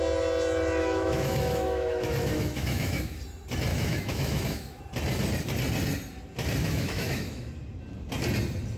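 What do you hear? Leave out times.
Diesel freight locomotives sound a multi-chime air horn in a series of blasts over a low engine rumble as they approach.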